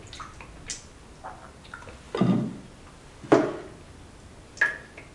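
Hands handling rice cake dough in a terracotta bowl: about five separate soft knocks and clicks, the loudest two just past the middle. The extruder motor is not running.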